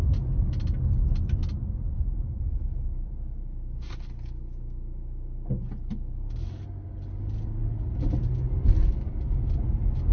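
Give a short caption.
Inside a moving car: a steady low rumble of road and engine noise, with scattered light clicks and rattles.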